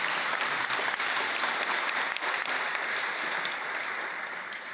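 Audience applauding: a dense patter of many hands clapping that holds steady and dies away near the end.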